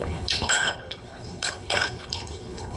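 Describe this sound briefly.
Metal spoon clinking and scraping against a small ceramic soup bowl while eating, about half a dozen short, sharp clinks at irregular intervals.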